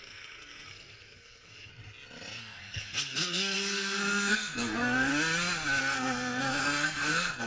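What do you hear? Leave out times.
Dirt bike engine revving up and down as it is ridden.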